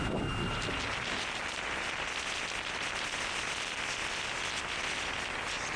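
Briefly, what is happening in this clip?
Sea water rushing and splashing along a warship's bow, mixed with wind.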